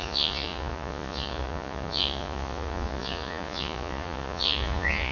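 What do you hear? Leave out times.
Songbirds singing and calling.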